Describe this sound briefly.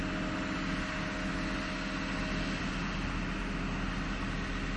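Heavy truck engine running steadily with a low, even hum.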